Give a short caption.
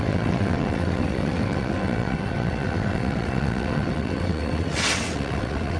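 A string of BNSF diesel locomotives passing close by, their engines running with a steady low drone over the rumble of wheels on rail.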